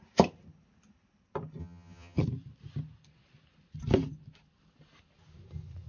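Cleaver chopping through pumpkin onto a wooden stump board: three sharp knocks about two seconds apart, with quieter dull thuds between.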